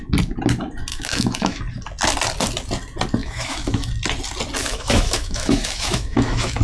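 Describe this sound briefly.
Plastic shrink-wrap crinkling and tearing as it is slit with a box cutter and pulled off a cardboard box, with scattered taps and scrapes of the box being handled.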